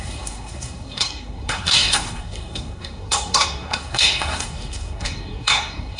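Ratchet wrench on a long extension snugging down the cylinder head nuts of an air-cooled VW engine: sharp, separate metallic clicks at uneven intervals, about eight in all, as the ratchet is swung back and forth.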